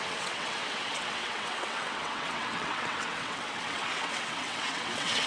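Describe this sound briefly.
Steady hiss of a wet city street: car tyres running on rain-soaked asphalt.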